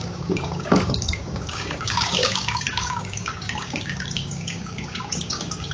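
Water splashing and dripping in a plastic tub: irregular small drips and trickles.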